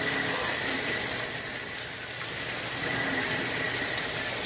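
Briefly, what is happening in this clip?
Steady rush of running water from a koi pond's pump-fed water feature, with a faint on-and-off motor whine.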